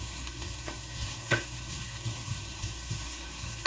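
Diced red onion sizzling in hot coconut oil in a stainless steel pan while a wooden spatula stirs it, knocking against the pan three times, loudest near the end.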